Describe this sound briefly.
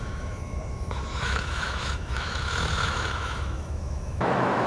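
A man snoring in his sleep: two long snores.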